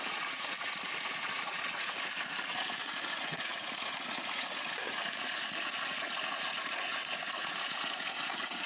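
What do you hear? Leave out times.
Engine-driven borehole pump running steadily while water gushes out of the outlet pipe in a thick, strong stream.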